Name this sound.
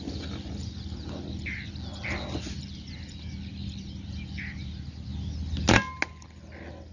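air rifle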